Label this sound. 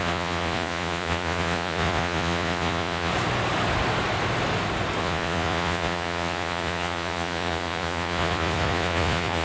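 rushing noise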